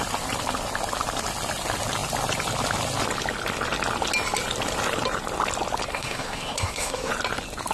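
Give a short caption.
Thick pork and potato curry bubbling and sizzling in a metal wok, with a metal spatula stirring and now and then clicking and scraping against the pan.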